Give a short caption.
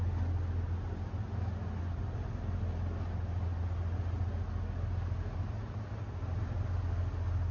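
A motor boat's engine running steadily under way, a constant low drone with wind and water rushing past.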